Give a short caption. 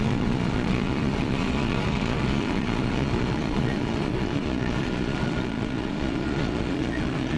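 Three diesel freight locomotives hauling a grain train, their engines running steadily and growing louder as they draw near and pass.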